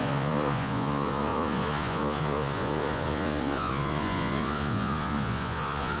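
Several enduro motorcycle engines revving up and down at once, their pitches rising and falling and overlapping as the bikes climb a muddy bank.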